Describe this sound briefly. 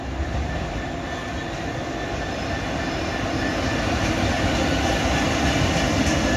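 Freightliner Class 66 diesel locomotive, with its two-stroke V12 engine, passing close by.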